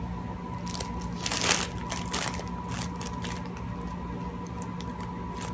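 Fabric cat play mat rustling as an American Shorthair cat pushes its head into it and rolls against it: a burst of rustling in the first half, loudest about one and a half seconds in, then a few faint ticks.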